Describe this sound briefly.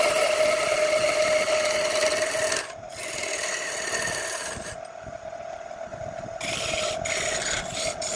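Wood lathe turning a wooden vase blank while a hand-held turning tool cuts into it, a scraping hiss of shavings over a steady hum. The cutting stops and starts as the tool is lifted.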